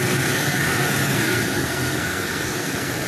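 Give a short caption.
Steady outdoor background noise with a hum of distant traffic and faint voices.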